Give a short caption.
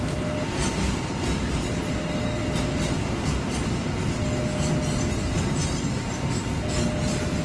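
Long container freight train of flatcars rolling steadily past on the rails.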